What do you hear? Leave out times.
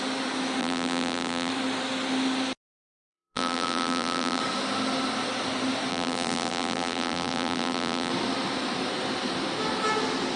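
Metro train running alongside a station platform.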